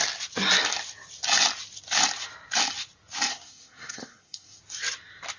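Clear, stretchy plastic wrap crinkling and rustling in uneven strokes as it is pulled and unwound off a poster tube.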